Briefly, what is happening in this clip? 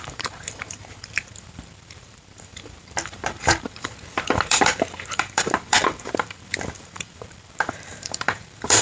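A person chewing and biting grilled chicken, with wet mouth clicks and small crunches coming in irregular clusters between quiet gaps.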